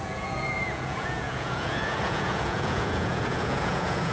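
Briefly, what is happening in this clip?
Wooden roller coaster train rumbling along its timber track, rising and falling in several swells, with gusty wind buffeting the microphone.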